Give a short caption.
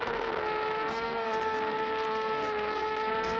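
Brushless motors and propellers of a mini quadcopter (Suppo motors) whining steadily, the pitch rising and falling gently with throttle.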